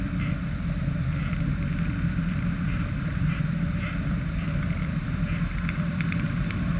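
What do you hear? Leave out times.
Ultralight trike's engine and pusher propeller running steadily at cruise power.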